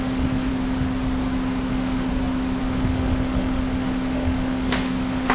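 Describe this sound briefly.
Steady low electrical hum over a faint hiss.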